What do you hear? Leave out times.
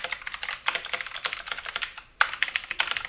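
Typing on a computer keyboard in several bursts of rapid key clicks.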